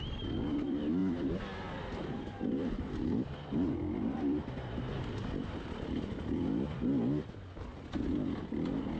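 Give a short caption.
Two-stroke hard-enduro motorcycle engine revving up and dropping back again and again, the pitch climbing several times with brief dips in between.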